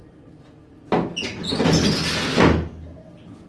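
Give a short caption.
Paper covering a window being ripped and pulled away in a series of tears.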